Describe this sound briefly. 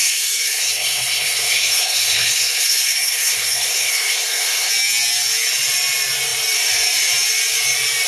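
Angle grinder with a cut-off wheel cutting through steel exhaust tubing: a loud, steady, high-pitched grinding with the motor's whine underneath.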